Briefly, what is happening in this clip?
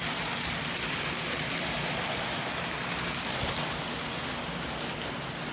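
O gauge model trains running on the layout's track: a steady rolling whir with a low hum underneath.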